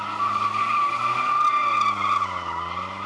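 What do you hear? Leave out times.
Nissan Silvia S15 drift car's engine revving up and down repeatedly while its rear tyres squeal in long stretches as it slides sideways in circles.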